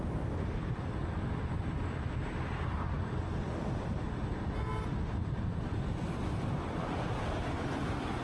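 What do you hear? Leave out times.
Steady rumble of a moving road vehicle.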